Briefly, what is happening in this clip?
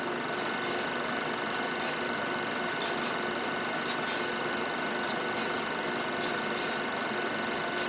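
Home-movie film projector running.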